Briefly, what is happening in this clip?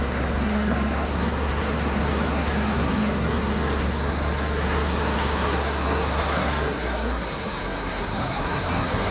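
Wheel loader's diesel engine running under load.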